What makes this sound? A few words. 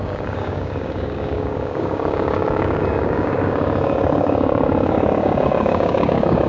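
engine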